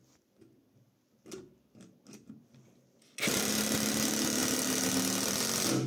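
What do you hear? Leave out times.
Catpower 4226 cordless impact wrench driving long screws into a pine stump.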